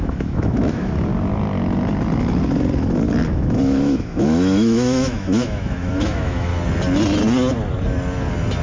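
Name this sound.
dirt bike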